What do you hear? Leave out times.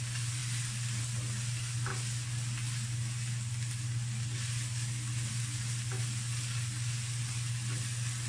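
Ground pork sizzling steadily as it fries in a nonstick wok and is stirred with a spatula.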